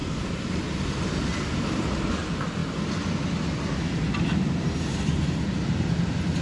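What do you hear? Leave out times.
A Nissan being driven slowly, heard from inside the cabin: the engine and tyres make a steady low noise, with a few faint clicks.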